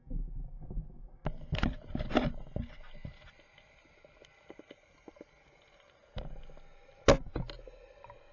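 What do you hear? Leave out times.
Underwater sound picked up by a diver's camera: irregular knocks and bumps with water movement, over a faint steady hum.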